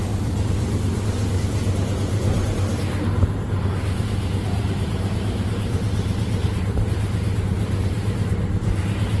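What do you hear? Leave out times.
Pressure washer at a vehicle wash.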